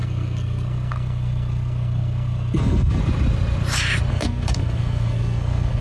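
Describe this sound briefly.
A car's engine running steadily while its tyre rolls over and crushes objects, with bursts of crackling and crunching.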